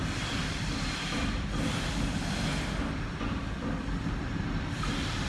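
Steady low background rumble with no distinct events: room noise.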